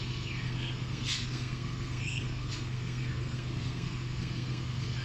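Small birds chirping a few short gliding notes over a steady low mechanical hum, with a couple of brief clicks.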